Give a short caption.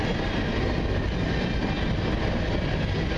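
Cars of a mixed freight train rolling past at close range: a loud, steady rumble and clatter of steel wheels on the rails.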